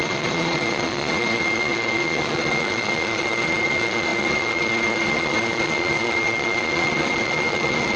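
Shop vacuum running steadily, its hose held at the cutting area of a small metal lathe. It makes a constant rushing noise with a steady high whine over it.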